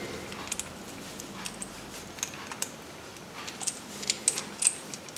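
Small plastic toy parts from a Kinder Surprise egg, a finger roller, clicking as they are fitted together by hand: scattered light clicks, coming quicker and sharper near the end.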